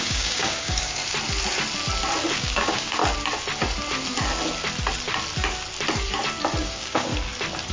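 Small sambar onions frying in hot oil in a kadai, sizzling steadily while a spatula stirs and scrapes them round the pan in repeated short strokes.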